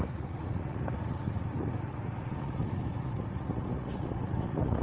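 Steady low rumble of road vehicle engines on the move, following a truck loaded high with cut sugarcane.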